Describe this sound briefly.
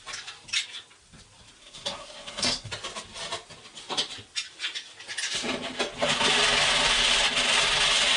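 Scattered scraping and clicking of a utility knife cutting loose chunks out of a masonite hollow-core door's skin around a small hole.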